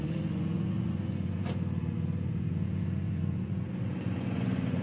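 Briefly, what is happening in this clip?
Riding lawn mower's engine running steadily under way.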